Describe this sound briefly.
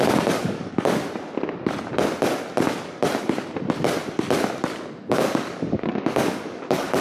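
VOLT! Pryzm 20-shot firework battery firing shot after shot: sharp bangs of the tubes launching and their shells bursting, in quick succession. They thin out with a short lull.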